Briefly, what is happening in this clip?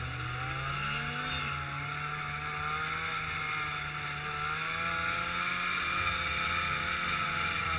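Snowmobile engine running under way, its pitch rising and falling with the throttle over a steady hiss.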